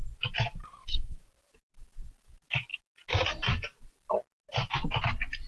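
Computer keyboard keys clicking in several quick runs of keystrokes as a word is typed, with a short breathy hiss near the end.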